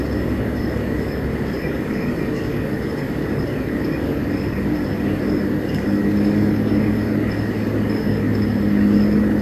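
A cricket chirping steadily, a short high-pitched chirp about twice a second, over a low steady hum that grows a little louder in the second half.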